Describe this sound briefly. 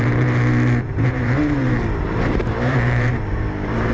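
Dirt bike engine ridden hard, revving up and dropping back over and over as the throttle is opened and closed and the gears change, over a steady rush of wind noise.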